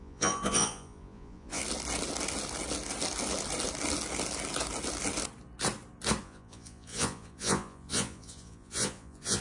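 A metal spoon clinks twice against a ceramic bowl, then a steady rushing noise runs for about four seconds. After that a chef's knife chops romaine lettuce on a wooden cutting board, about nine strokes at roughly two a second.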